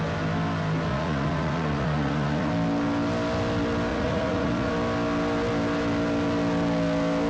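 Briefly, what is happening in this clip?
Chevrolet pickup's small-block V8 running loud and held at a steady high rev under load as it drags a weight-transfer sled.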